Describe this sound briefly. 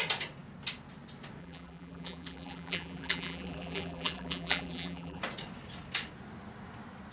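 Irregular metallic clinks and taps from work on the steel pipes and fittings of a greenhouse frame, some with a short bright ring, coming in quick clusters.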